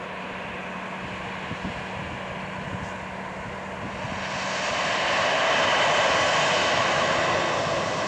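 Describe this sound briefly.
Jet airliner turbofan engines.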